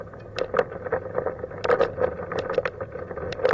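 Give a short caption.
Kuschall K-Series manual wheelchair with a FreeWheel front wheel rolling along an asphalt road: a faint steady rumble from the tyres.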